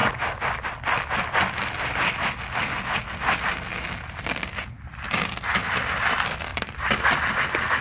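Dry pet-food kibble poured from a paper bag onto a plastic tray: a dense rattling patter of pellets mixed with the bag crinkling, pausing briefly about halfway.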